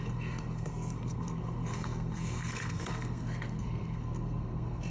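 A metal serving spoon scooping shepherd's pie out of a disposable aluminium foil pan, with soft crinkling of the foil and a few sharp clicks as the spoon knocks the pan. The sharpest clicks come about three seconds in and near the end, over a low steady hum.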